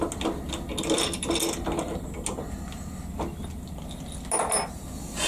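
Chuck key turning in a pillar drill's keyed chuck to tighten in a drill bit: a run of quick metal clicks from the gear teeth, then quieter, with a sharper metal click near the end.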